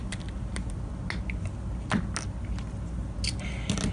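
A scattering of light, sharp clicks and taps, irregularly spaced, from small hard parts or tools being handled during a phone repair, over a faint steady hum.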